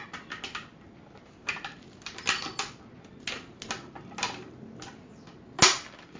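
Plastic film crinkling and rustling in short irregular bursts as it is folded and pulled tight over the end of a cardboard tube, with one loud sharp snap near the end as the rubber band is let go.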